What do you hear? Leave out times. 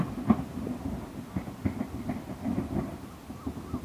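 Thameslink Class 700 electric multiple unit pulling away, its wheels clicking and clunking over rail joints and points as it recedes. The sound thins out.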